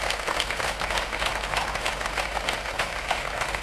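Audience applauding: many hand claps blending into a steady patter.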